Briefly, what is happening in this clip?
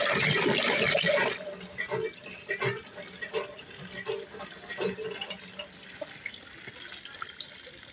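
Water gushing from a village hand pump's spout into a metal pail as the pump handle is worked.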